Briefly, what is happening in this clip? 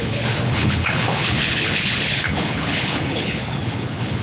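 Chalk writing on a blackboard, faint.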